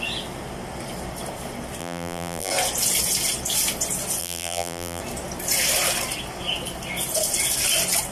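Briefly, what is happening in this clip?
Eating with the mouth close to the microphone.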